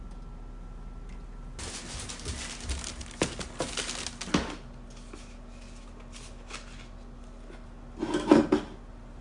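Stiff paper takeout bag rustling and crinkling as it is handled, with sharp clicks, starting about two seconds in and lasting a few seconds. Near the end there is a brief, louder thump and rustle.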